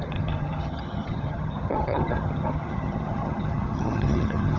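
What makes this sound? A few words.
wind noise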